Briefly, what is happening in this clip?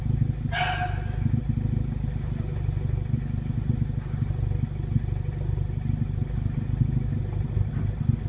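Ford Focus ST exhaust through a Borla Pro XS muffler: the engine idles steadily.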